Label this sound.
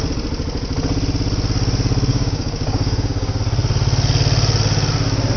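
ATV engine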